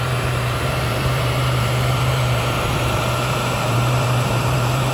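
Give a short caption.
A 3D printer running during a print: a steady low hum with an even hiss over it.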